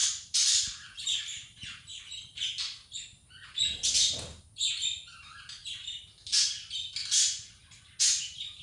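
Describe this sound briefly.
A small flock of pet budgerigars chirping and chattering, a dense run of short, high, overlapping calls that goes on without a break.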